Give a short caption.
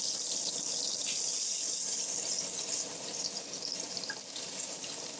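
Sliced shallots frying in hot oil in an enamelled cast-iron Dutch oven: a steady hissing sizzle.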